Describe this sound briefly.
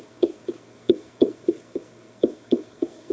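Pen tapping and stroking on an interactive whiteboard as chemical structures are drawn.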